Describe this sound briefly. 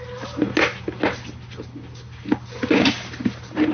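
A hard plastic toy egg being handled, giving irregular sharp clicks and knocks of plastic on plastic.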